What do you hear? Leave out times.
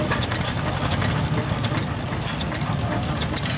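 A 4 hp Reeves stationary engine running and belt-driving a Reeves No. 000 variable speed drive: a steady low mechanical running sound with scattered clicks.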